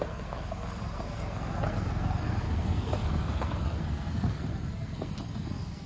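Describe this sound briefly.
Mitsubishi Delica D:5's clean diesel engine and tyres rumbling as it drives a rough unpaved forest road, with scattered ticks and knocks from gravel and stones under the wheels.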